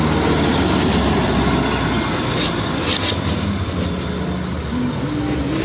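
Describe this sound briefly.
Diesel engine of a Hino fuel tanker truck running as it drives along a road, with steady road and traffic rumble.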